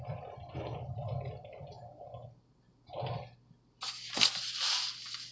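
A plastic piping bag filled with buttercream crinkling and rustling as it is squeezed and handled. The rustle is loudest for the last second and a half, with a brief rustle just before it.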